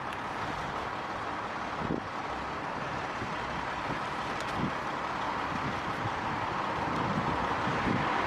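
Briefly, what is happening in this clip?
Steady road traffic noise.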